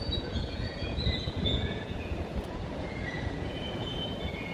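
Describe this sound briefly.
Train running with its wheels squealing: a steady low rumble under short, high-pitched squeals that come and go at differing pitches.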